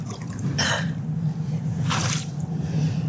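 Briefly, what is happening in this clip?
Shallow river water splashing and sloshing around a wading person's legs and hands in about five short splashes, over a steady low hum.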